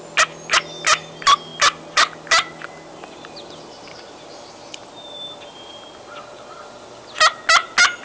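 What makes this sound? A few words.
turkey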